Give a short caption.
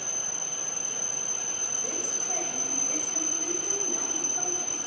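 Hokuriku Shinkansen train pulling in alongside the platform and slowing to a stop.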